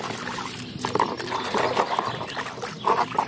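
Muddy water sloshing and splashing irregularly in a plastic tub as a hand scrubs a plastic toy gun with a brush under the water.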